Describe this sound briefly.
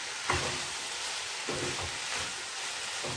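A steel spoon stirs and scrapes sweet rice in a steel kadhai, clinking against the pan many times.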